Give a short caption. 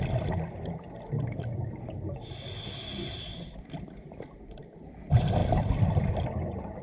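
Scuba diver breathing through a regulator underwater: a short hissing inhale alternates with a louder low gurgle of exhaled bubbles, repeating over several breaths.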